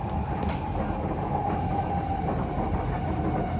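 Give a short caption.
Inside an SMRT C151B train, the traction motors whine steadily over the rumble of wheels on rail. The whine slowly drops in pitch as the train slows to stop at the station. A few sharp clacks from the track cross it.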